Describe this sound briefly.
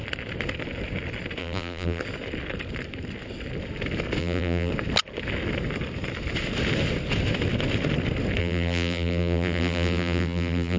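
Mountain bike running fast down a dirt trail: wind buffeting the microphone over the rumble of tyres on dirt and the bike rattling over bumps.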